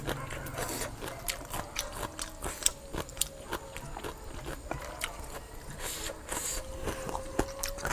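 Close-up eating sounds: chewing and crunching of spicy Lao papaya salad, with many small wet mouth clicks.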